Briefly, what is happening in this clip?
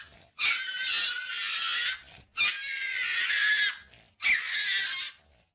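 An animal crying out over and over.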